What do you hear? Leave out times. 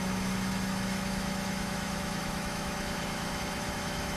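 Mercedes Formula One car's 1.6-litre turbocharged V6 hybrid engine running at low revs, heard onboard; its steady note glides and steps up and down in pitch a few times.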